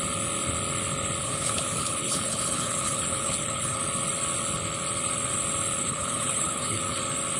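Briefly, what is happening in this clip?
Steady drone of a motor running, with a constant hum.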